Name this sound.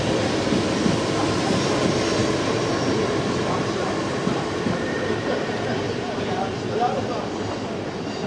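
train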